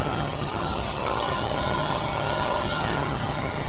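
Riding noise from a moving electric dirt bike: a steady rush of wind on the microphone and road rumble, with a faint thin whine from about a second in to about three seconds in.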